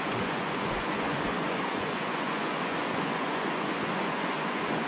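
River water rushing steadily over its bed, an even hiss with no change.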